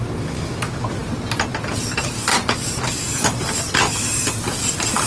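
Hand air pump being worked to inflate a scooter inner tube: a few sharp clicks about a second and a half apart, the loudest two near the middle, over a faint hiss of air.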